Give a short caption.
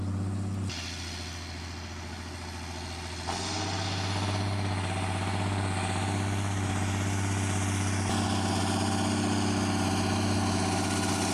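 Straight-piped diesel engine of a Claas Axion tractor running steadily under load while pulling a cultivator. The drone changes pitch abruptly a few times.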